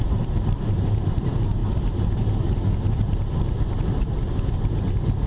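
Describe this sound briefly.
Steady in-cabin noise of a Boeing 777-300ER on final approach: its GE90 engines and the rush of air past the fuselage, with a steady low hum.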